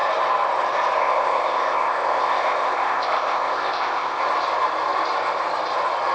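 HO-scale model train running on the layout: a steady, even rolling noise of wheels on track.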